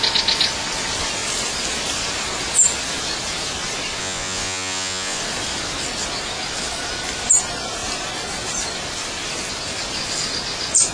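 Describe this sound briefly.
Birdsong ambience over a steady outdoor hiss. Sharp high chirps.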